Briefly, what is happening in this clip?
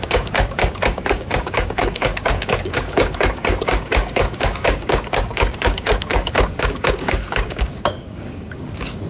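Wire whisk beating a large batch of raw eggs in a stainless steel bowl: fast, even strokes with the whisk clicking against the metal.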